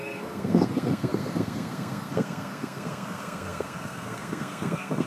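Articulated city bus driving round a tight circle, its engine running under wind noise on the microphone, with a few faint short high chirps near the start.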